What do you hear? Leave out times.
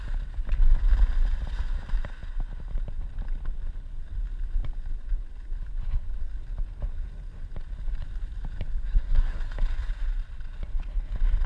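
Skis running and scraping on groomed, packed snow.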